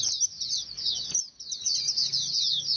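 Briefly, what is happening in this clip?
A flock of white-eyes (pleci) chirping together in a dense, continuous chatter of high, quick notes.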